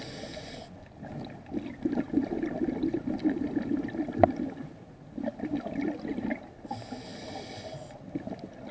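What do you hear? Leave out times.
Scuba diver breathing through a regulator: four short hisses of inhaled air and, between them, long stretches of bubbling exhaled air.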